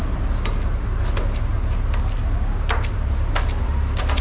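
Steady low rumble of the ship's engine, with footsteps and flip-flop slaps as a person climbs a staircase, about one or two clicks a second.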